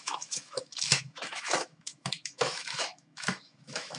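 Cardboard and card packs from a Black Diamond hockey card box rustling and crinkling in quick, irregular bursts as the packs are handled and pulled out.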